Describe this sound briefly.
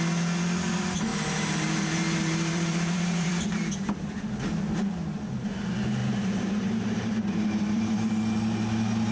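Mazda RX3 race car's rotary engine at full race pace, heard from inside the cabin. The pitch climbs and drops back again and again as the car accelerates and shifts gear.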